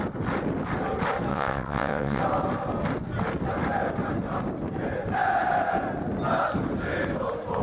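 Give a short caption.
Large crowd of football supporters chanting together in unison, many voices at once.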